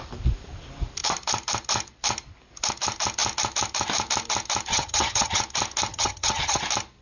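AK-style airsoft rifle firing strings of rapid, evenly spaced shots, about seven a second: a short string about a second in, then a longer one lasting about four seconds, and a single shot near the end.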